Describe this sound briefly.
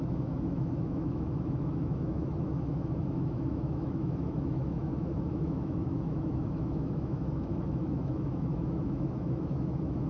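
Steady low rumble of engine and airflow noise inside the cabin of a Boeing 737-700, heard beside the wing and its CFM56-7B engine while the jet descends through cloud.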